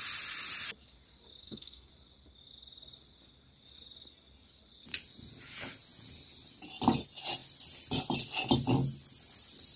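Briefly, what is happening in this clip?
Dry red onion skins crackling and tearing as they are peeled and broken apart by hand over a steel plate, with scattered clicks. Later there are stretches of steady hiss that start and stop abruptly, and a few low thumps.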